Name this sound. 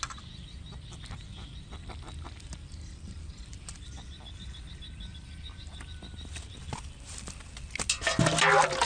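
fish splash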